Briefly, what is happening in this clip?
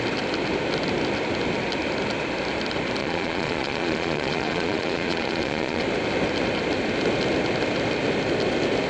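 Buell 1125R's liquid-cooled V-twin engine running steadily under way, mixed with wind and road noise on the bike-mounted camera.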